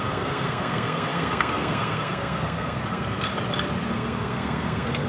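Steady low hum and hiss of background noise, with a few faint metallic clicks from the second half on as the metal parts of a drill stand are handled and its drill-holder bracket is brought onto the steel column.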